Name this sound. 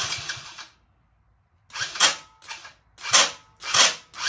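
starter motor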